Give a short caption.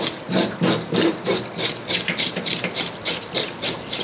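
Fish scales being scraped off an arakabu (marbled rockfish) with a hand scaling tool.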